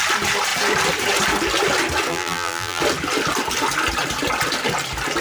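Clean water poured from a metal pot into a stainless steel cooking pot, splashing steadily as the pot is rinsed after scrubbing with steel wool.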